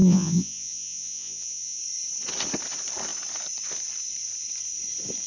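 Forest insects droning steadily at a high pitch, with faint rustling of dry leaf litter as gloved hands dig around a mushroom with a knife. A brief low voiced sound comes just after the start.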